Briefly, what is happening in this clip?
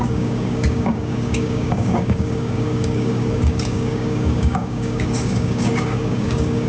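Metal kitchen tongs clicking and tapping against a wooden cutting board and a ceramic bowl as pieces of dried beef are moved into the bowl. A loud steady appliance hum runs underneath.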